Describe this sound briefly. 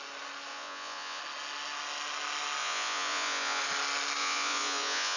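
Radio-controlled model Cessna 182 flying overhead, its motor and propeller making a steady buzzing whine.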